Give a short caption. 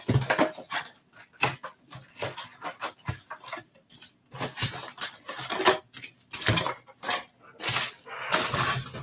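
A trading-card hobby box being unwrapped and opened by hand, its wrapped card packs pulled out and stacked: irregular crinkling, rustling and scraping of plastic and cardboard in short bursts.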